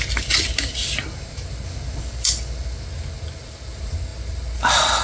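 Soft clicks and rustles of a plastic PET tape strip being handled and unrolled by hand. There is one sharp click about two seconds in and a short rustle near the end, over a faint low hum.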